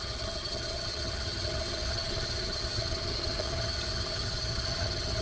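Motorcycle engine running steadily while riding, with wind rumbling on the microphone.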